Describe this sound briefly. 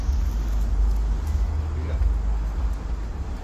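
Steady low rumble of road traffic.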